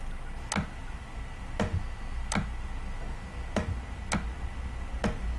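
Light, sharp clicks at uneven intervals, about eight in all, made while handwriting is entered on a computer drawing screen, over a faint low hum.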